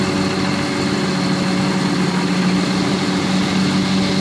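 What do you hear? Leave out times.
A farm tractor's diesel engine idles steadily.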